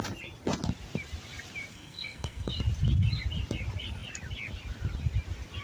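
Birds chirping faintly in short, scattered notes, with a few sharp clicks and knocks in the first second and a brief low rumble about three seconds in.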